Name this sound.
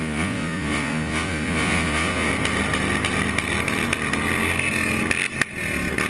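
motorcycle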